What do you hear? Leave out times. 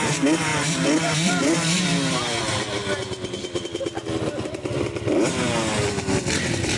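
Motocross bike engines, a smoking two-stroke Honda among them, revving repeatedly with the pitch sweeping up and down.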